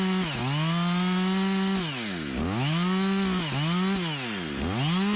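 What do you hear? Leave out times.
Gas chainsaw cutting into a redwood trunk.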